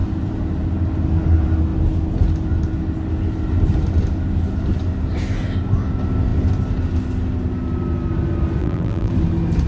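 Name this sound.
bus engine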